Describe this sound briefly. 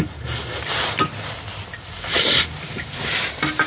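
Hands working spark plug wires and their boots down in a van's engine bay, making scattered small clicks and rustles.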